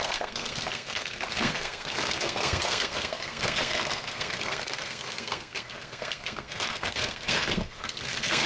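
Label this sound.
paper tearing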